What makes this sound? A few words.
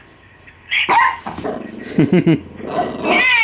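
puppy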